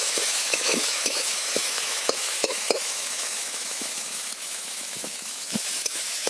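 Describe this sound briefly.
Chopped leafy greens frying in a steel kadai of onion, tomato and spice paste, hissing as a metal spatula stirs and scrapes them against the pan.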